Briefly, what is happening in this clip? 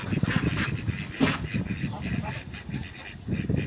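A mixed flock of domestic geese and ducks calling while feeding on grass: geese honking with duck quacks among them, over many short rustles and clicks.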